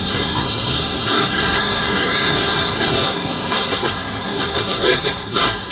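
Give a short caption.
Tractor diesel engines running as tractors drive slowly past, with crowd voices.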